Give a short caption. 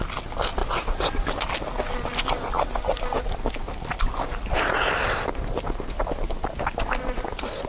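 A person chewing and smacking their lips over mouthfuls of rice, curry and raw leafy greens, with frequent sharp wet mouth clicks.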